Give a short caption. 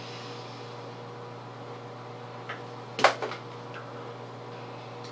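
Hands and a paper plate working through shaving cream.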